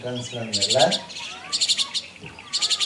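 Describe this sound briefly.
Juvenile jungle myna calling.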